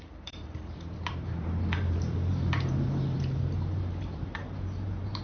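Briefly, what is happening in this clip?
Plastic spoon stirring thick slime and water beads in a glass bowl.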